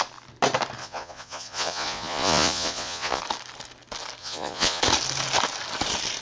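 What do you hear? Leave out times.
Packaging being handled and opened: a trading-card hobby box lifted and opened.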